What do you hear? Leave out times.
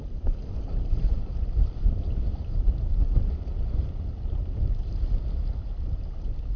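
Gusty wind buffeting the camera microphone while a Hobie Tandem Island sailing kayak runs under sail, with water rushing along the hull.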